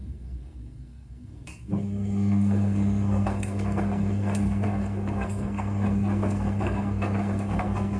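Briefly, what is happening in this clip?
Midea front-loading washing machine tumbling a wet load of clothes: a steady motor hum with the laundry sloshing in the drum and a few sharp clinks of zippers striking the drum.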